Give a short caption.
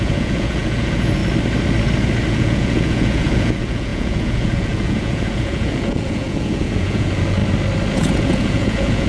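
Sport motorcycle engine running steadily at low revs while the bike rolls slowly, with road and wind noise.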